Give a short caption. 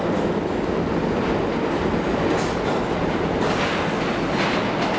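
Bombardier R179 subway train pulling into the station.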